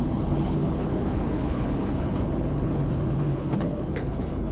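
Fishing boat's engine running steadily, with two light knocks a little after three seconds in.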